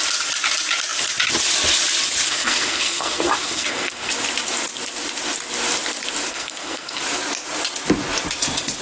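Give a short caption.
Strips of bacon and green chili sizzling in a stainless steel frying pan, stirred with a wooden spatula that clicks and scrapes against the pan.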